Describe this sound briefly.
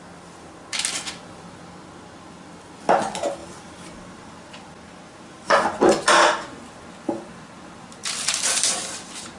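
A kitchen knife slicing a rolled cinnamon-roll dough log on a wooden table, its blade knocking the tabletop, as the slices are set down in a metal baking tray. The sound is scattered knocks and clatters.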